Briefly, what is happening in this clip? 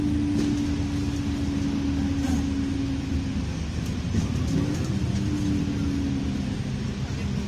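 City bus driving, heard from inside the passenger cabin.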